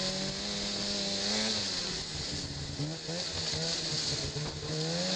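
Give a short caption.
Snowmobile engine running down a trail.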